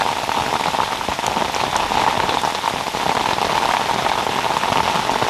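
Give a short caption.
Rain falling steadily on the fabric of a small dome tent, heard from inside the tent: an even, dense patter of drops.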